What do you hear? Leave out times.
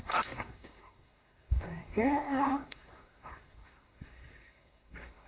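A dog moving and jumping during trick training: a few sharp thumps.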